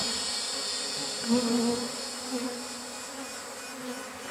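Honeybees buzzing in a swarm around an opened hive as a comb frame is lifted, a wavering hum that slowly grows quieter.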